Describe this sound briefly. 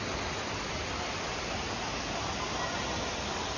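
Steady, even rushing of a large indoor waterfall heard inside a glass conservatory dome, with no distinct events.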